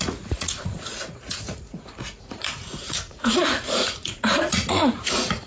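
Close-up eating sounds: chewing and biting food, with scattered light clicks and taps, and a voice briefly in the second half.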